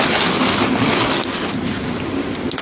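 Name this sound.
plastic bag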